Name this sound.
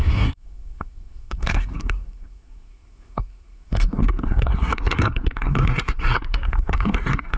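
car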